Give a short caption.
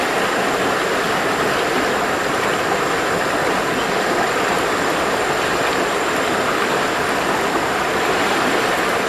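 River water flowing steadily over a shallow, rippling stretch, a constant rushing wash.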